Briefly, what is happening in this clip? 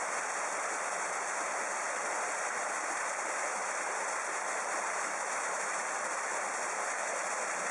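Several streams of water pouring from spouts in a stone wall and splashing onto the stone ground below: a steady, unbroken rush of falling water.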